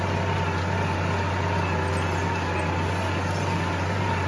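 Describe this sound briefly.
Tractor engine running steadily under load as it pulls a disc harrow through soil: a loud, unbroken drone with a low hum.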